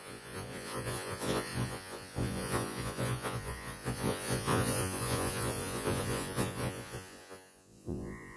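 Ground fountain firework spraying sparks, crackling with many small rapid pops over a hiss, dying down about seven seconds in.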